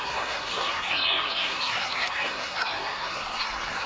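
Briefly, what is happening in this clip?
Steady rush of flowing stream water, with small birds giving short high chirps now and then.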